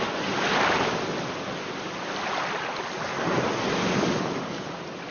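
Small waves washing against shoreline rocks, with wind. The wash swells about half a second in and again around three and a half seconds in.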